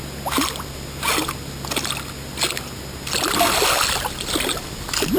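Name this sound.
water lapping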